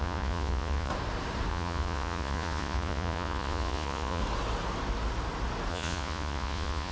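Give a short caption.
Steady road-traffic noise on a wet city street.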